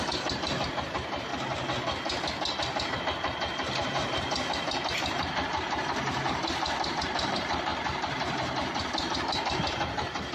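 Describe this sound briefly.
Yanmar TS230H single-cylinder diesel engine running steadily with a rapid, even knock of its firing strokes, driving a YMM 20 rice huller.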